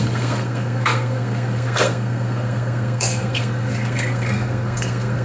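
Forks and spoons clinking and scraping against plates and bowls during a meal, with a few sharp clinks, three of them standing out between about one and three and a half seconds in. A steady low hum runs underneath.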